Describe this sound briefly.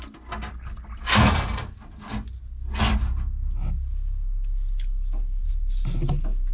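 Wire parts basket clanking against the stainless steel tank of an ultrasonic cleaner as small carburettor parts are lowered into the solution.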